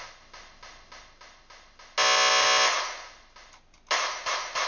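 A drum sample is played back on loop in a sample editor, the looped section repeating as a stutter about four times a second. About two seconds in, a very short loop turns into a loud, steady buzz for under a second. A faster stutter returns about four seconds in.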